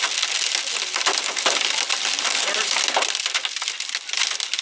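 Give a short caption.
Hailstones pelting the vehicle's roof and windshield, heard from inside the cabin: a dense, irregular clatter of sharp cracks, some hits much louder than others.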